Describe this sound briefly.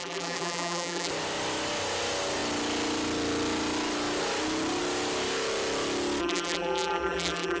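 Bored-and-stroked 427-cubic-inch LS V8 running naturally aspirated on an engine dyno, making wide-open-throttle pulls.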